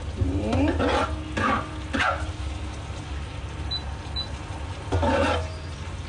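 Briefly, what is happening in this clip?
Spatula scraping and tossing rice vermicelli around a wok while it stir-fries.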